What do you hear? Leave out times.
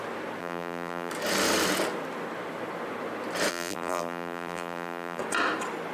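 Sewing machine stitching fabric in stops and starts.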